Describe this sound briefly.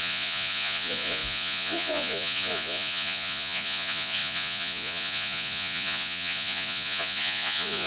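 Sirloin steak sizzling in hot fat in a small metal camping pot while it is turned with tongs.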